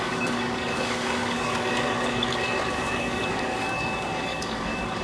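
Slow juicer running steadily with a motor hum as its auger presses watermelon pieces pushed down the feed chute.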